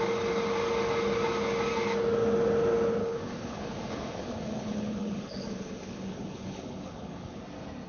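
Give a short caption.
A 3-horsepower bandsaw fitted with a wide carbide-tipped resaw blade runs steadily, cutting a wide board lengthwise into two thinner boards, with a dust collector running alongside.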